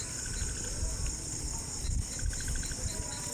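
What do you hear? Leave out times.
Insects chirping steadily, with regular short trills.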